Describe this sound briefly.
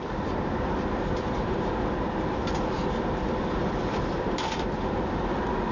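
Steady engine rumble with a constant hum.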